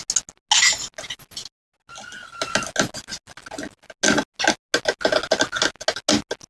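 Irregular clicks and light knocks of a table fan's plastic motor mount being handled and fitted, then a screwdriver turning a screw into the motor housing, with a brief steady tone about two seconds in.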